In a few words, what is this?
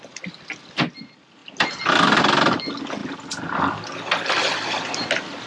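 outboard motor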